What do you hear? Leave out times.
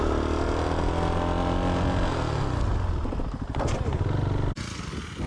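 KTM Duke 390's single-cylinder engine under throttle.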